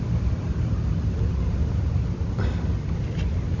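Steady low rumble of outdoor background noise with no clear events.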